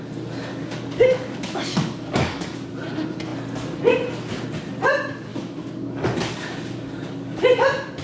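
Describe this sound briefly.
Bodies being thrown onto tatami mats, with repeated thuds and slaps of breakfalls, mixed with short sharp bark-like shouts several times.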